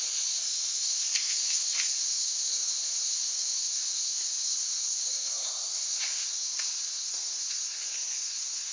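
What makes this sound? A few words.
insects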